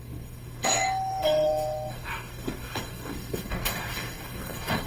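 Two-tone ding-dong doorbell chime: a higher note about a second in, then a lower note half a second later, both ringing together and stopping at once. A few light clicks follow.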